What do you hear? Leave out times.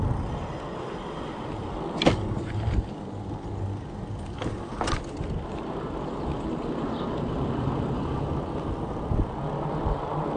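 Electric bike riding over asphalt.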